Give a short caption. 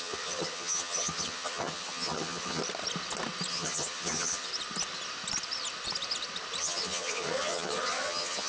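Graphite pencil scratching and sketching on paper, sped up, so the strokes come as a fast run of chirpy, squeaky scratches.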